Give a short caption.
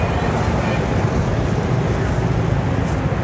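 Busy city street traffic, mostly motorbikes and cars passing in a continuous low rumble.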